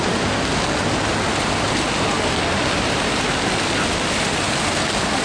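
A fountain's water jets splashing steadily into the basin, a constant rushing hiss.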